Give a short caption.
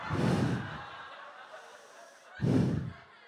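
Audience laughing after a punchline.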